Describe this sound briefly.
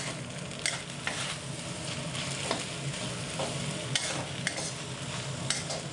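Fried rice sizzling in a hot wok while a metal spatula stirs and scrapes it, with scattered clinks of the spatula against the wok.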